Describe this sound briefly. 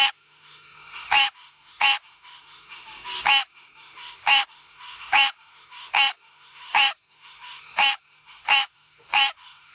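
Green treefrog calling.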